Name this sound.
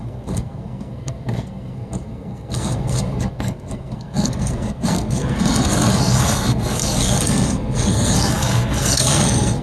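sharpening stone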